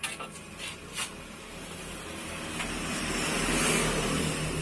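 A road vehicle passing close by, its noise swelling to a peak about four seconds in and then fading. Near the start come a few sharp clinks of a metal spatula against a wok.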